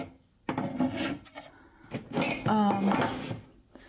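Ceramic and glass mugs clinking and knocking against each other as they are moved around on a cupboard shelf, with several short clatters. A brief wordless vocal sound comes a little under three seconds in.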